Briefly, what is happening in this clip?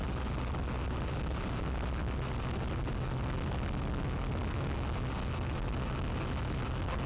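Quadcopter drone's motors and propellers running steadily, picked up by its own onboard camera: a loud, unbroken buzzing hum with a strong low drone underneath.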